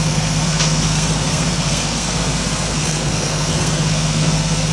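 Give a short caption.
A steady low mechanical hum under a rushing noise.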